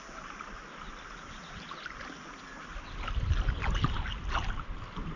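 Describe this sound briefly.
Kayak on a flowing river: a steady hiss of moving water with a few light knocks against the hull.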